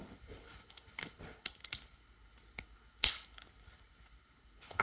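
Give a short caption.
Scattered clicks, taps and light scrapes of hands working a key fob's plastic shell and a small screwdriver against a wooden table, as the fob case is fitted back together after a battery change.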